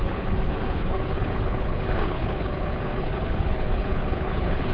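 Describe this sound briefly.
FPV quadcopter's 2204 2300kv motors and props whining steadily in flight.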